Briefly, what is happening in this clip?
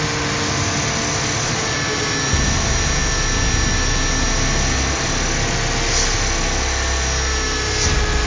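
Radio-controlled 500-size UH-60 Black Hawk scale helicopter in flight, heard from its onboard cockpit camera: a steady motor and gear whine with rotor noise, its pitch shifting slightly.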